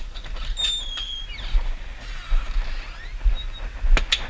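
A house door being opened and walked through: short high squeaks about half a second in, a longer hinge creak, footsteps and low handling rumble, then two sharp knocks near the end.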